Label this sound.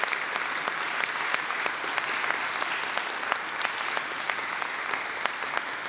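audience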